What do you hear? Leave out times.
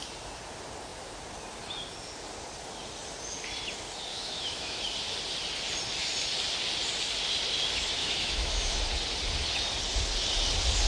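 Natural outdoor ambience.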